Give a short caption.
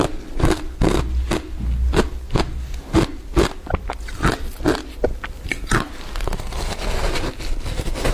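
Packed shaved ice soaked in passion fruit pulp being bitten and chewed: many crisp crunches in quick, irregular succession.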